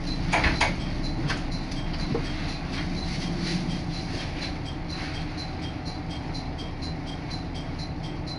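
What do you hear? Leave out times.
Interior of a diesel railcar under way: a steady rumble of engine and wheels.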